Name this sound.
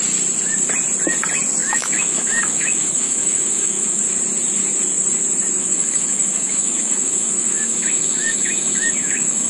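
insects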